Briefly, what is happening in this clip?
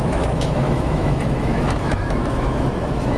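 Running noise of a Prague tram heard from inside at the front: a steady rumble of wheels on rails, with a few sharp clicks and rattles.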